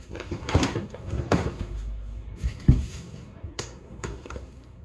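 A stainless steel mixing bowl of whipped cream being handled and brought over, with a series of light knocks and clunks and some rustling. The strongest is a dull thump about two and a half seconds in, followed by a sharp click.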